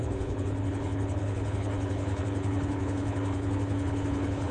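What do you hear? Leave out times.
Single-seat amphibious gyroplane's Yamaha RX-1 four-cylinder four-stroke engine driving its pusher propeller, running steadily with a strong, even hum and the rotor turning.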